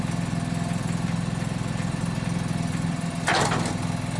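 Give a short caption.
John Deere 445 lawn tractor's engine idling steadily.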